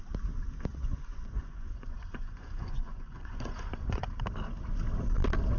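Steady low rumble of wind buffeting the microphone, with scattered clicks and knocks from handling a spinning rod and reel.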